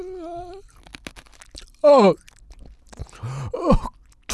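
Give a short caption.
A person crunching and chewing glass: a run of sharp crunches between bites, broken up by pained groans, gasps and whimpers that slide down in pitch.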